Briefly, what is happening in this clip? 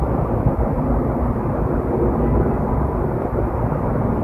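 Steady low rumble of road traffic, with no single vehicle standing out.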